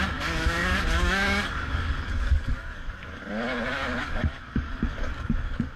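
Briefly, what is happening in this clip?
Off-road motorcycle engine revving hard and shifting up and down through the gears at racing speed, heard close up from a camera on the bike, over a heavy low rumble of wind buffeting. Frequent short knocks and clatter from the bike working over the rough dirt track.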